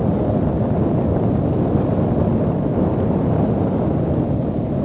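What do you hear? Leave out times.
Steady rush of wind buffeting the microphone of a camera on a cyclocross bike riding at about 16 to 24 mph along a wet road.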